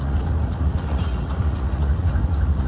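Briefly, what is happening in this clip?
Pakistan Railways RGE-20 diesel-electric locomotive running with a steady low rumble as a passenger train pulls slowly away, the coaches rolling over the rails.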